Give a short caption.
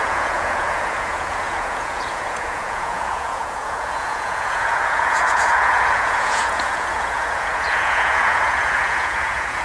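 A dog barking repeatedly in short barks over a steady rushing background noise that swells and fades.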